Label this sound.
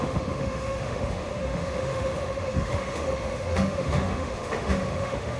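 freight train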